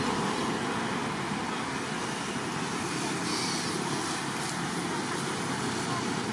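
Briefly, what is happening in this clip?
Outdoor background noise of indistinct voices mixed with a steady hum of motor traffic.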